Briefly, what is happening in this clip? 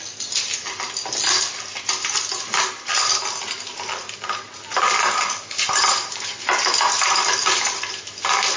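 Kittens pawing and scrabbling at a puzzle box with round holes: an uneven, continuous clatter of knocks, clicks and scratches as they reach into the holes and jostle the box on the tile floor.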